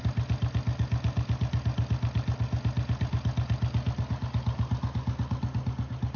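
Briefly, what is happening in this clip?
1980 Royal Enfield Bullet 350's single-cylinder four-stroke engine idling through twin exhausts, with a steady, even thump.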